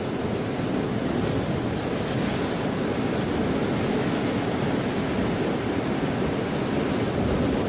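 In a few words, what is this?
rushing noise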